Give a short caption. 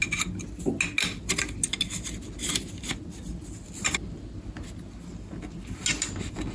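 Light, scattered clicks and small scrapes of a brass compression nut and fitting being handled and fitted onto a copper pipe.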